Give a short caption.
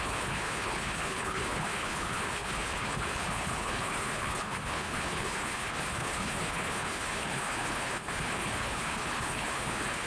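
Heavy rain pouring down, a steady, even hiss of falling rain.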